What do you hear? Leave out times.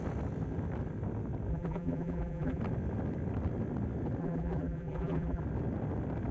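Yamaha Aerox V2 scooter's single-cylinder engine and CVT running under way while riding, its CVT freshly cleaned, with heavy wind rushing over the microphone.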